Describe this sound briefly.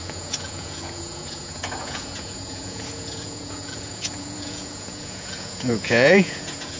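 Steady high-pitched chorus of night insects such as crickets, with a few faint clicks as a liquid-fuel camp stove's fuel valve is handled.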